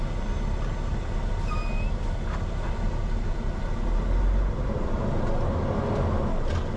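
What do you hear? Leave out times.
Heavy diesel engine of a Peterbilt 389X tow truck running steadily under load, heard inside the cab with road noise.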